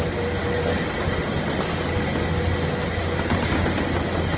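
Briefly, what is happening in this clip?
Steady running noise of belt and roller conveyors in a carton-handling line, a constant mechanical hum with a faint high whine, broken by a few light clicks and knocks.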